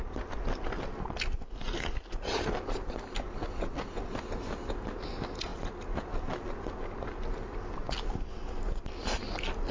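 Close-miked biting and chewing of a boiled bamboo shoot: a steady run of short, crisp mouth clicks and crunches, with two denser spells of bites.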